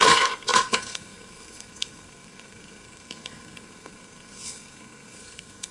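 Small plastic RC car suspension parts clicking and knocking together as they are handled, a quick run of clicks in the first second, then a few faint ticks.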